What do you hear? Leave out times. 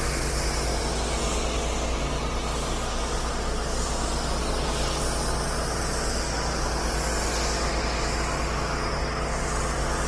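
An engine running steadily at idle, its pitch unchanging throughout.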